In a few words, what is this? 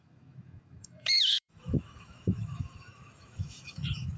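parakeet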